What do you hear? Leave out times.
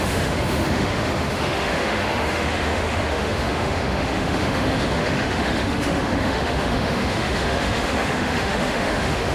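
Freight train cars (covered hoppers, tank cars and boxcars) rolling past at close range: a steady rumble and clatter of steel wheels on the rails, with a few faint clicks.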